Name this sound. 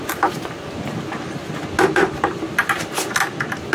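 outboard motor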